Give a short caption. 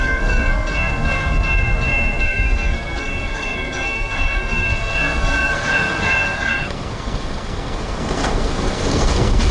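Railroad grade-crossing warning bells ringing steadily.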